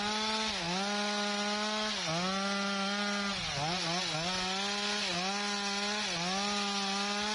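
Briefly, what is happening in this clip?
Stihl two-stroke chainsaw running at full throttle while cutting through a felled teak log.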